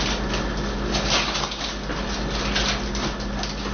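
A whisk stirring and scraping in a bowl of beer batter, making an irregular scratchy clatter, over a steady low hum.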